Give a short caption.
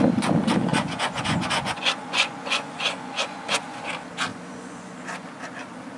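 A hand tool rubbed hard over an inked sheet pressed against a car's body, making a frottage rubbing of the car.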